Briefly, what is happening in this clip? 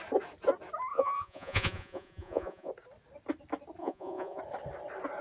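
A small flock of Silkie chickens clucking and chattering softly as they forage.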